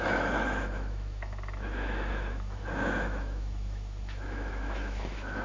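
A person breathing close to the microphone, a noisy breath about once a second, over a low steady hum.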